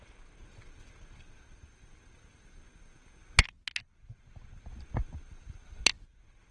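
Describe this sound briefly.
Low rumble of surf and wind on the microphone, broken by a few sharp clicks and knocks.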